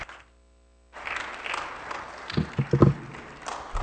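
Congregation applauding, starting about a second in after a brief hush, with a few low thumps in the middle of the clapping.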